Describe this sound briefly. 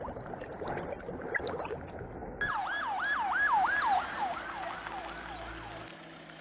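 Water splashing.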